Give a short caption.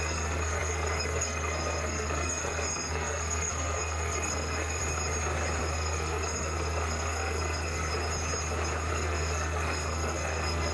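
Borewell drilling rig running steadily at full noise, with water and mud gushing and spraying out of the borehole around the drill pipe. A constant low drone with a few steady high whines over a rushing hiss, unchanging throughout.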